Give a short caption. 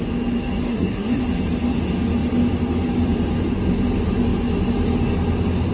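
Rail Cargo Carrier series 2062 diesel-electric locomotive running light past at close range: a steady engine drone with a deep hum.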